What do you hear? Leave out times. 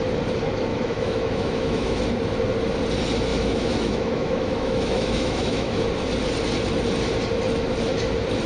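Tobu 9050 series electric train running, heard from on board: a loud steady rumble of wheels on the rails.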